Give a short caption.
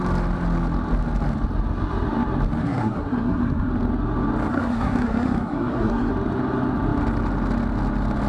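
Datsun 510 race car's inline-four engine, heard from inside the cabin, running hard at a steady pitch.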